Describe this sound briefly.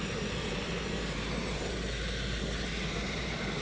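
Grit-blasting nozzle firing continuously: a steady, loud hiss of compressed air and abrasive grit striking rusty, painted steel on a truck's axle and suspension.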